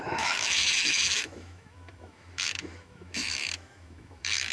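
Baitcasting fishing reel being cranked in bursts, a whirring, ratcheting noise as line is wound in: one long run of turns at the start, then three short ones.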